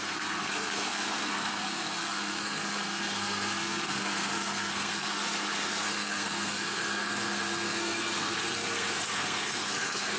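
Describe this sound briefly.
Tractor and CLAAS large square baler running steadily in a hay field, a continuous engine and machinery noise.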